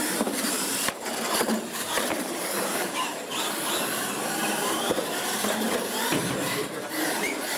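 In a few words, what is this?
RC truck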